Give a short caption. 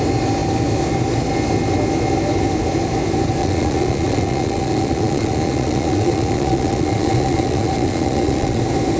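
Cabin noise inside a Boeing 767-300 climbing out after take-off: the jet engines and rushing air make a steady, even drone with a few faint steady whining tones on top.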